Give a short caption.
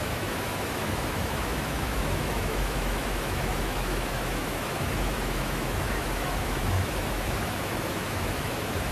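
Waterfall: a steady, even rush of water falling and cascading over rocks.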